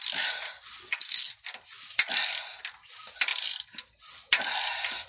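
Ratchet wrench clicking in short repeated strokes, about two a second, with a few sharper knocks, as it turns the crankshaft of a Dodge 4.7 V8 over by hand to check the timing. The engine has no spark plugs or rocker arms in, so it turns freely.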